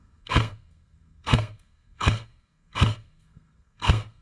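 Airsoft rifle firing five single shots in semi-automatic, about one every second.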